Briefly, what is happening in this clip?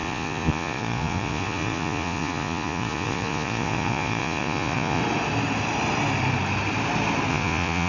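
Six-wheel diesel dump truck engines running steadily.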